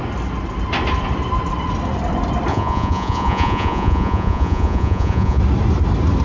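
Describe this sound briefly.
A freight train of tank wagons rolling past.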